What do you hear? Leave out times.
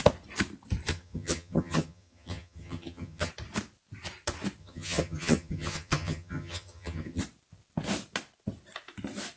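A loaf of white bread being crushed under bare feet: irregular crunching and crackling of the crust, mixed with soft thumps of the feet on the floor.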